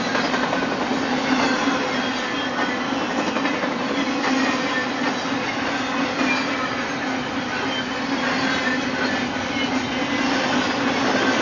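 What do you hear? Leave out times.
Double-stack intermodal freight train's well cars rolling past: a steady, loud running noise of steel wheels on the rails with a constant low hum, faint high wheel squeals gliding down now and then, and occasional clicks.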